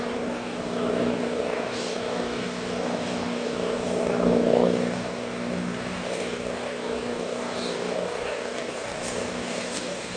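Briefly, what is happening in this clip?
A diesel engine running steadily, a low even drone that swells and fades a little, with a few faint high clicks over it.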